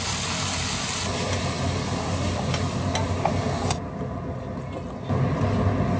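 Shrimp and chili sauce sizzling in a frying pan over a gas burner as it is stirred, with a few sharp clicks of the utensil against the pan, under a steady low hum. The sound changes abruptly several times.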